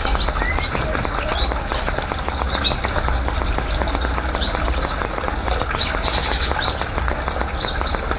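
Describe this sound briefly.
Water trickling and splashing from bamboo fountain spouts into a bowl and onto rocks.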